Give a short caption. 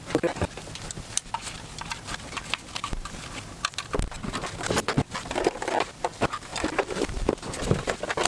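Plastic instrument cluster being handled and fitted back together by hand: an irregular run of small clicks, knocks and rattles as the parts are pressed and set into place.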